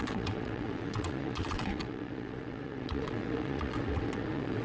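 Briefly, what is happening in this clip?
Typing on a MageGee 60% mechanical keyboard: a fast, uneven run of key clicks and clacks, held up as a sound test of the keyboard, over a steady low hum.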